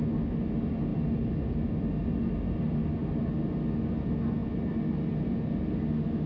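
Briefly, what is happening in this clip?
Airbus A320's jet engines during the climb after takeoff, heard from inside the cabin over the wing: a loud, steady drone with a constant low hum.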